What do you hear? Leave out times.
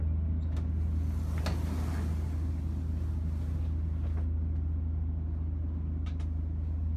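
Steady low drone inside the cabin of a Marex 373 motor cruiser as its sliding roof opens.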